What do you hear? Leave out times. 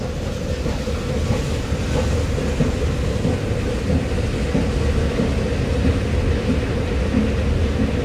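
A train passing.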